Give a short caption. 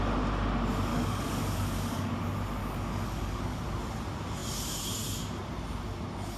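ScotRail Class 43 High Speed Train pulling slowly into the platform. The leading diesel power car's engine rumbles past first; the coaches follow with brief high-pitched squeals as they roll by.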